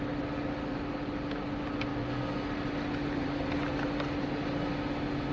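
A steady mechanical hum holding one constant low tone, with a sharp click just after the start and a few faint ticks later.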